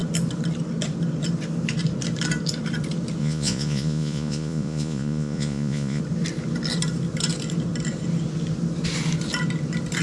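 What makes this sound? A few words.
drone parts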